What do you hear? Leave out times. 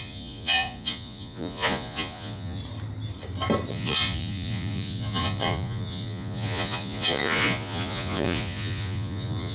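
Irregular light knocks and metallic clinks.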